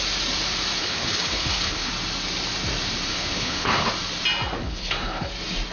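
Rice sizzling in hot oil in a pan over a high gas flame, a steady hiss that fades after about four seconds. A metal spoon stirs the rice and knocks against the pan about four seconds in.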